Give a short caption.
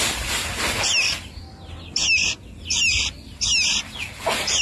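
Fledgling songbird calling over and over.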